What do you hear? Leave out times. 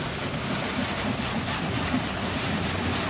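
Freight train of multilevel autorack cars rolling past close by: a steady, loud noise of steel wheels running on the rails, with a low hum underneath.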